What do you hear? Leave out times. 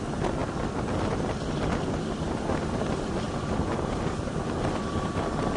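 Train running along the track, heard from an open carriage window: a steady rumble of wheels on rail with wind blowing across the microphone and occasional knocks.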